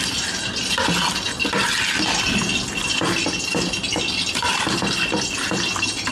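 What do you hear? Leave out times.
A steel spoon stirring a thick, wet chicken marinade with fried onions and potato chunks in a stainless steel bowl: squelching mixed with irregular clicks and scrapes of spoon against the bowl.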